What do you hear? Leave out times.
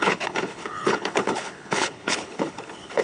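Thin plastic bottle crackling and clicking as hands squeeze it and fit its cap.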